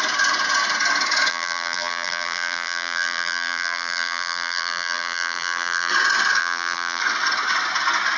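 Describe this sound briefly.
HO-scale model train, a class 749 'Bardotka' diesel locomotive with a passenger coach, running along the layout track with a steady rattle and whir that grows a little louder as it approaches.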